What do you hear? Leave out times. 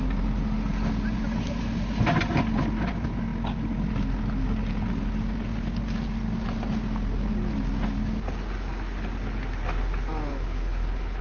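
JCB 3DX backhoe loader's diesel engine running steadily under load as the backhoe bucket digs and drags through rock and earth, with scattered knocks of stones.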